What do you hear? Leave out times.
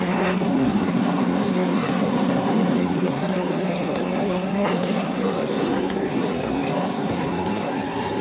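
A fishing vessel's diesel engine idling, a steady low drone with several even tones.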